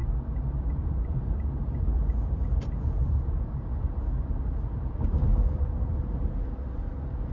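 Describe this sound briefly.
Car driving, heard from inside the cabin: a steady low rumble of tyres and engine.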